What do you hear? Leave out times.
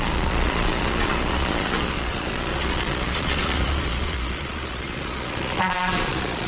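Truck engines running as heavy trucks pass one after another.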